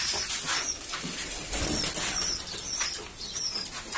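Pigeons flapping their wings in short, irregular flurries, the loudest about two seconds in.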